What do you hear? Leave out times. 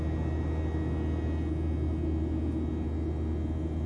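Boeing 737-800 cabin noise during the climb, heard at a window seat beside the CFM56-7B engine.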